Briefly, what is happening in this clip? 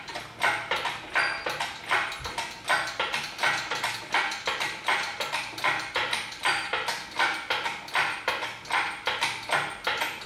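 Engine crane being worked stroke by stroke to hoist a car engine out of its bay.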